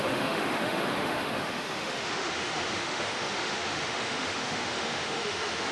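Steady rush of water from Kegon Falls, a tall plunge waterfall, heard from the viewing area. It drops a little in level about one and a half seconds in.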